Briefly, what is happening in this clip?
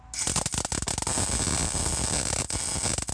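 MIG welder arc crackling on a rusted steel truck frame as a tack weld is struck.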